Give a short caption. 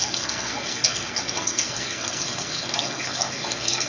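Aquarium water bubbling and trickling: a steady patter of many small drips and bubble pops.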